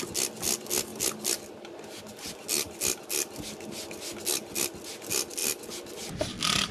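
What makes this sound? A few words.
spray bottle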